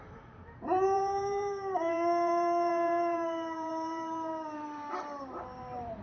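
Siberian husky howling: one long, steady howl of about four seconds, then a shorter howl that falls in pitch near the end.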